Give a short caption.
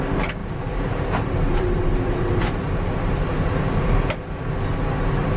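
Heavy machinery running steadily, likely a crane's engine, with a few sharp clicks and several brief drops in level.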